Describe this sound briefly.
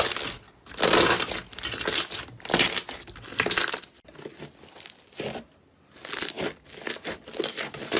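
Slime being pressed and squeezed by hand.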